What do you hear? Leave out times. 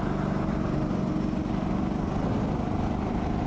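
Go-kart engine running hard on track, its pitch wavering up and down as the driver lifts and accelerates.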